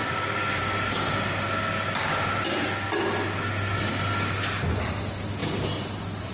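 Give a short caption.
A metal serving spoon scoops rice from a large cooking pot and knocks and clinks several times against the pot and a metal platter, over a steady low hum.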